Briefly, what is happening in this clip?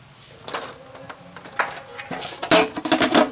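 Aluminium lid being set onto a large metal cooking pot.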